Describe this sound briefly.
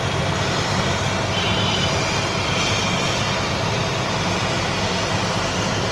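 Hot air gun running steadily, its fan blowing a constant rush of air, heating a phone's back panel to soften the adhesive underneath.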